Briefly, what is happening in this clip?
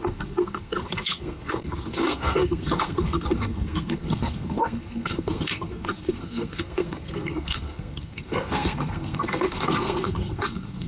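Close-miked chewing of pork adobo and rice: a dense run of wet, sticky mouth clicks and smacks.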